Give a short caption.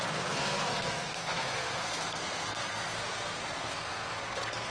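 Fire engines' diesel engines running as the trucks move along the road.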